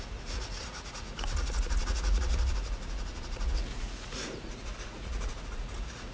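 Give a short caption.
Black Crayola wax crayon scratching faintly across drawing paper in quick, short hatching strokes, building fur texture.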